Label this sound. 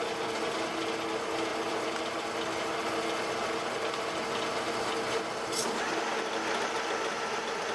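metal lathe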